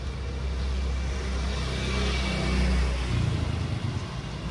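Motor scooter passing close on a wet street: a low engine hum and a hiss of tyres on wet pavement that swell to a peak about three seconds in, the engine note dropping as it goes by.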